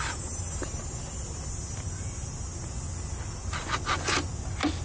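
Scattered mechanical clicks and rattles from a 1964 Hermes Ambassador manual typewriter as the paper and platen are handled. The clicks bunch up toward the end, with one sharp click the loudest. A steady high insect-like trill and a low rumble run underneath.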